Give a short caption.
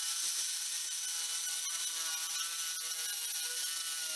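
Harbor Freight 14-gauge swivel-head electric sheet metal shear cutting 14-gauge stainless steel sheet.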